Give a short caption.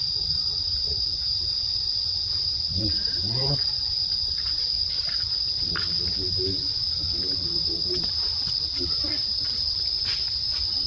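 Steady high-pitched drone of an insect chorus, unbroken throughout, with faint short sounds from nearby here and there.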